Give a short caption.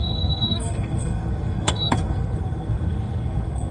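Electric rice cooker's control panel beeping as its buttons are pressed to start cooking.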